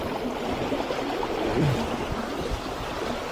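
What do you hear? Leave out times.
Small rocky stream running over stones close by, a steady rush of water, with a few soft knocks.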